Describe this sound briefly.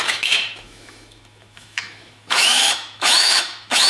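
A drill turning a countersink bit in the screw hole of a metal butt plate, run in short trigger pulls.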